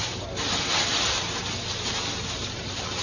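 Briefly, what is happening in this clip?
Plastic wrapping rustling as a bagged statue piece is handled and pulled from its packaging.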